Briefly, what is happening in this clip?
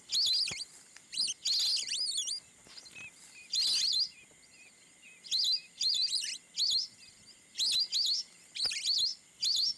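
Whistling ducks calling.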